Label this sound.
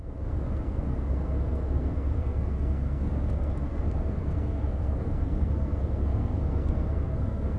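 car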